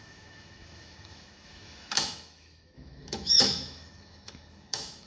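Mechanical clunks and clicks from the turntable of a Sharp CMS-R260CD stereo system as its tonearm and controls are worked by hand. Three knocks about two, three and a half and five seconds in; the middle one is the loudest and carries a brief squeak. Under them is a faint steady hum.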